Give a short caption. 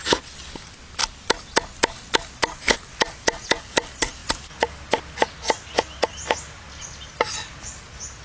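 Cleaver chopping onion on a round wooden chopping board: a few single strokes.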